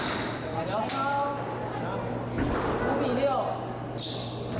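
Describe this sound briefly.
Squash rally on a hardwood court: sharp hits of the ball off racket and walls, ringing in the enclosed court, with shoes squeaking on the wooden floor.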